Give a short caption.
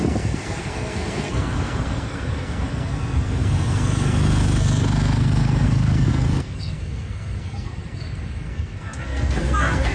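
Road traffic on a town street: cars driving past one at a time over a steady background of street noise.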